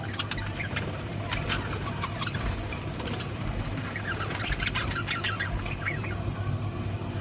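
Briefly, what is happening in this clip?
A flock of budgerigars chirping and chattering.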